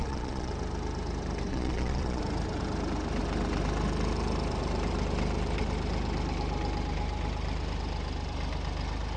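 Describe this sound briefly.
Engine of a blue vintage tractor running steadily as it drives over a grass silage heap to pack it down.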